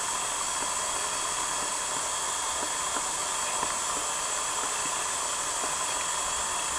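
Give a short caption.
Steady underwater hiss of stream water, with a few faint clicks scattered through it.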